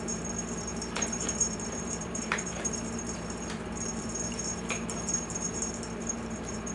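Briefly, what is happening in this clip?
A wand cat toy being played with: faint, scattered jingling and rustling as the cat goes after it, over a steady background hum.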